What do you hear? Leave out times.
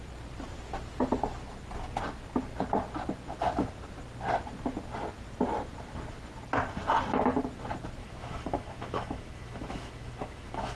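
Scattered light clicks, taps and rubbing as hands handle balsa wood parts and tools on a workbench.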